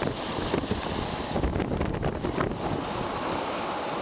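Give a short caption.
Wind buffeting the microphone over the steady rush of water and breaking waves along the hull of an MG Spring 25 sailing yacht running fast downwind in rough seas.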